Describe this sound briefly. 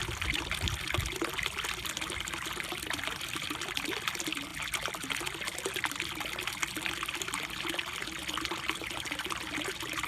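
Steady trickle of water pouring into a koi pond.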